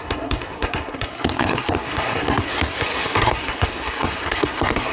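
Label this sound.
fireworks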